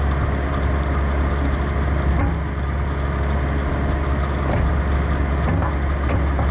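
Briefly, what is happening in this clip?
Mini excavator's diesel engine running steadily as its bucket scrapes and smooths soil, with a few scrapes and knocks. A laser level receiver sounds one steady high tone, meaning the ground is exactly at grade.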